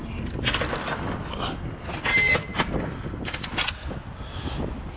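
Metal swing doors of a semi-trailer being pushed shut and latched by hand: a series of clanks and knocks, with a brief high metallic squeal or ring about two and a half seconds in. A steady low rumble runs underneath.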